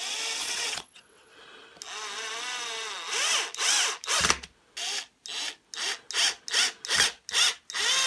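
Cordless drill-driver driving screws into wood. A short run, then a longer one whose pitch dips under load, then a string of quick trigger blips, about two a second, and a final longer run near the end.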